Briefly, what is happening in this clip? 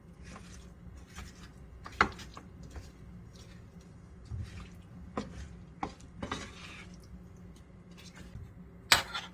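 Wooden spatula stirring and folding a chunky mayonnaise-dressed salad in a metal bowl: soft wet stirring broken by irregular knocks and scrapes of the spatula against the bowl.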